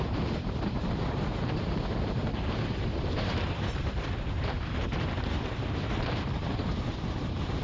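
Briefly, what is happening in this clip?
Wind buffeting a microphone held out of the window of a fast-running Denuwara Menike express train, a steady low roar over the running noise of the train on the track.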